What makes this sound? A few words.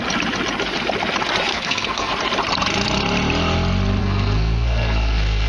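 outboard motor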